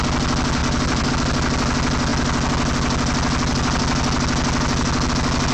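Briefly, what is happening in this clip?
A wooden river boat's engine running steadily under way, loud and close, with a fast, even firing pulse.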